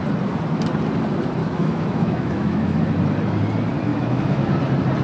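Steady road traffic noise from a freeway, with a low engine hum that grows a little stronger in the second half.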